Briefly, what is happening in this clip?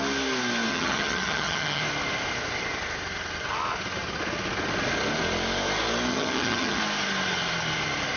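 2005 Suzuki Burgman scooter engine idling steadily through its exhaust.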